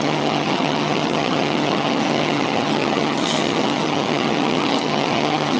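Hakone Tozan Cable Car, a funicular, in its station: a steady rail rumble with a low hum. Two brief high hissing squeals come about three and a half seconds in and again near the end.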